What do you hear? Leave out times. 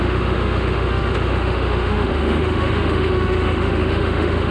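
1975 John Deere 450B crawler dozer's four-cylinder diesel engine running steadily as the machine is driven.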